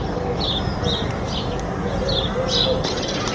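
A small bird chirping, short high notes about twice a second, over a steady low rumble.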